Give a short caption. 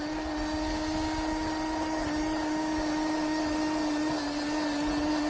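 Small electric motor and gear drivetrain of a 1/12-scale RC crawler whining at a steady pitch as it drives.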